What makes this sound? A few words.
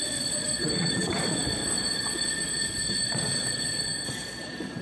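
altar bell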